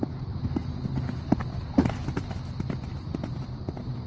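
Hoofbeats of a horse moving over sand arena footing: short, irregular soft thuds a few times a second, the strongest about halfway through, over a steady low rumble.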